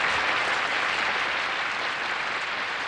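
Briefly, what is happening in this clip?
Concert audience applauding steadily.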